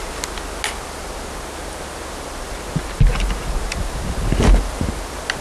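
Handling sounds from an M1849 Kammerlader black-powder rifle: a sharp metallic click about half a second in, two dull knocks around the middle, and another short click near the end.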